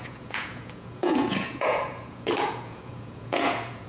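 Plastic lunch-jar containers and a stainless steel outer jar knocking and clicking together as they are handled and fitted back together: about five sharp knocks, roughly half a second to a second apart.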